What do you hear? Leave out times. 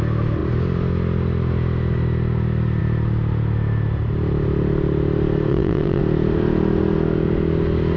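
Yamaha XSR 155's single-cylinder four-stroke engine running through a replica Akrapovic exhaust, heard from the moving motorcycle.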